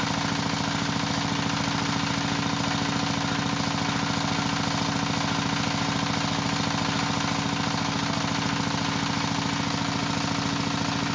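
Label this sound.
engine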